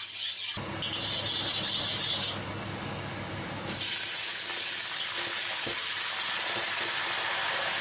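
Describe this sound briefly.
Sugar syrup and oil sizzling as they caramelize in a hot cast-iron wok.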